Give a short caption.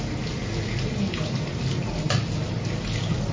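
Steel ladle stirring a watery masala gravy simmering in a kadhai.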